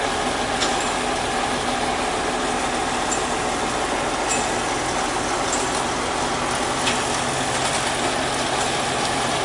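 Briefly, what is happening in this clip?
Diesel engines of Caterpillar sideboom crawler tractors running steadily.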